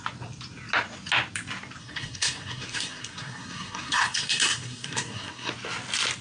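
Close-miked eating sounds of a leaf-wrapped rice bite (ssam): sharp crackles and clicks about half a second in as the leaf and chopsticks are handled, then a run of wet chewing and lip smacks once the wrap goes into the mouth, about three and a half seconds in.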